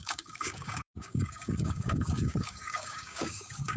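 Water splashing and sloshing irregularly against a small wooden outrigger boat.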